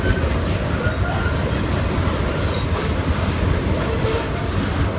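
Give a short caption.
Freight train of covered hopper wagons rolling past close by, its wheels on the rails making a steady low rumble.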